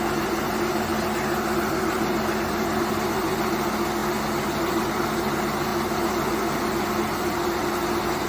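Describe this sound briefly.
Silage round baler-wrapper machines running.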